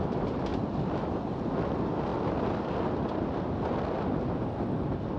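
Steady rush of wind on the microphone mixed with tyre and road noise from a Milan Mk4 velomobile rolling at about 53 km/h on a paved road.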